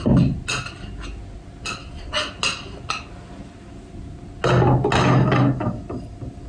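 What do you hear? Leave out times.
Kitchen knife clicking and scraping against a small bowl used as a template to cut a round out of a cake layer: a run of sharp clicks and a knock.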